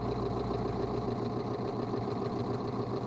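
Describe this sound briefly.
Extreme-pressure lubricant test machine running. Its motor turns a steel race against a loaded test bearing that has no oil bath, only a residual film of metal treatment. The machine gives a steady mechanical drone.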